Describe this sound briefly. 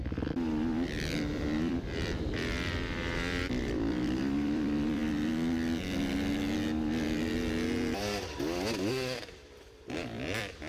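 Off-road dirt bike engines revving and running under throttle, the pitch rising and falling as the riders work the throttle over several short clips.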